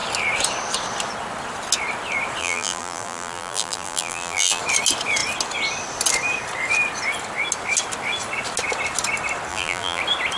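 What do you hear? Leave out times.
Sharp metallic clicks and taps now and then as a brake hard line is worked in a hand tube bender and handled.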